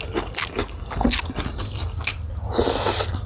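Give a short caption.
Close-miked mouth chewing and crunching raw young jengkol with rice and sambal: a quick run of crisp crackly clicks.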